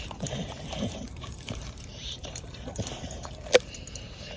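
Bulldog-type dog biting and gnawing at a whole black chicken carcass, with a few short low grunts near the start and one sharp snap about three-quarters of the way through.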